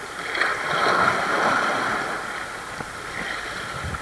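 Seaside ambience of waves washing against the shore and wind: a soft rush of noise that swells about a second in and then eases.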